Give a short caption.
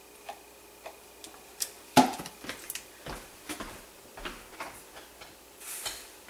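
Kitchen containers and utensils being handled on a countertop: a few light taps.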